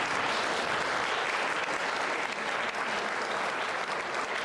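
Audience applauding: many people clapping at once, dense and steady.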